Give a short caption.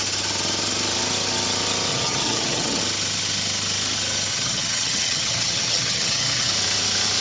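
Tiny butane-fired Philcraft steam marine engine.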